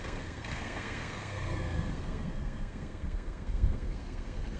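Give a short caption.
A vehicle on the move: steady engine and road noise.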